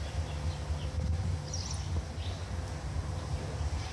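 Outdoor ambience: a fluctuating low rumble on the microphone under a faint steady tone, with a few short, faint high chirps.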